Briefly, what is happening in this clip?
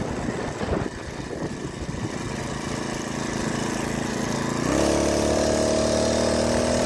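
Small 49cc four-stroke motorized-bicycle engine under way.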